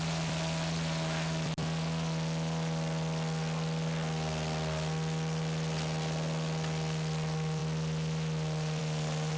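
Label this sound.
rally car engine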